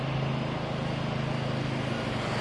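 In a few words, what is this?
engine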